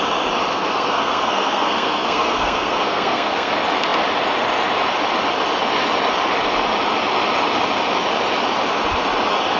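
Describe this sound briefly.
Hand-held gas torch burning with a steady rushing hiss as its blue flame heats a brass plate to melt tinning fluid and solder onto it.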